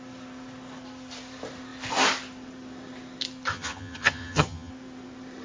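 Light clicks and knocks from a handheld multimeter and its probe leads being handled and set in place on a workbench, over a low steady hum. There is a soft rustle about two seconds in, and a quick run of clicks late on ends in one sharper knock.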